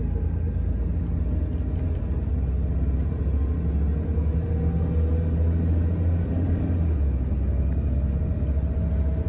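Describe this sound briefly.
Steady low rumble of a city bus's engine and running gear, heard from inside the passenger cabin as the bus drives along, with a faint whine that slides in pitch.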